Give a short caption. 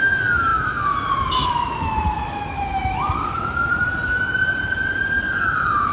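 Emergency-vehicle siren wailing: each cycle rises quickly, holds briefly.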